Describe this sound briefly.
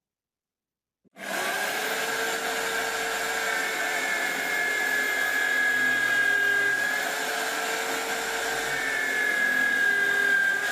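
Homemade drill press running and drilling holes through a wooden push-block base.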